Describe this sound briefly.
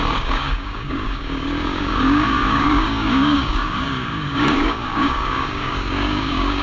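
Motocross bike engine revving hard, its pitch rising and falling again and again as it is ridden around a dirt track, heard from the bike's onboard camera.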